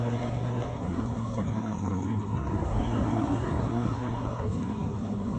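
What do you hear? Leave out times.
Honda Magna VF750C's V4 engine heard from the rider's seat while riding. Its pitch sags and climbs back up several times.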